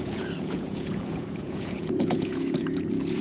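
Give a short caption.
Steady low motor drone on open water, with wind and water noise around it.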